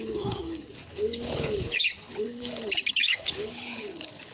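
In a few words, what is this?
dove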